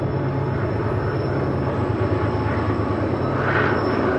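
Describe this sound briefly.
Freight trains running: the steady rumble of intermodal flatcars rolling past on the rails, over the low drone of BNSF diesel locomotives.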